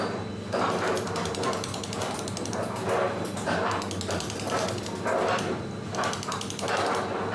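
Steel chisel driven into stone by a round carver's dummy mallet: a run of quick light taps with heavier strikes about every second, over a steady low hum.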